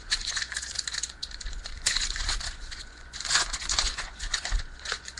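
Crinkling and rustling of a foil trading-card pack wrapper and cards being handled, in several spells of crackling.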